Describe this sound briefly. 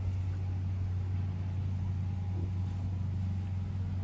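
Truck engine idling steadily, a continuous low hum, with faint snaps and rustling of leafy branches being loaded.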